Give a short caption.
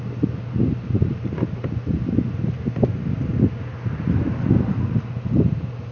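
Hands screwing the plastic fuel cap onto a Troy-Bilt TB430 leaf blower's tank and handling the blower: a run of irregular light plastic clicks and knocks over a steady low hum.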